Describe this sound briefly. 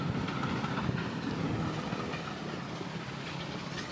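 A steam-hauled heritage train passes, with locomotive exhaust and coaches running over the rails.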